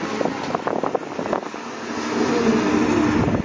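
Caterpillar 320C excavator's six-cylinder diesel engine running under digging load. A cluster of short knocks and clatters comes about half a second in as the bucket works the dry soil. The engine's tone rises and falls about one and a half to two and a half seconds in as the boom lifts and swings.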